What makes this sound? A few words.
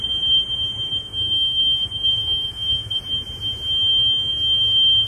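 chime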